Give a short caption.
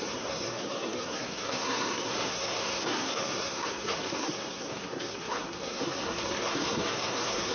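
Liebherr R 980 long-front demolition excavator breaking up an office building.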